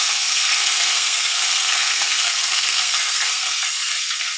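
Curry leaves sizzling in hot coconut oil in a kadai, a loud steady hiss that eases a little near the end.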